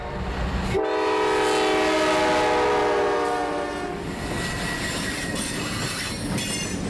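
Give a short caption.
GE C40-9W freight locomotive sounding its air horn: a long blast, a short one.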